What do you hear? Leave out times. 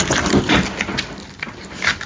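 Ripcords being pulled along a 48-fiber optic cable, tearing its plastic jacket open in a run of scratchy rips and crackles, with gloves rustling on the cable.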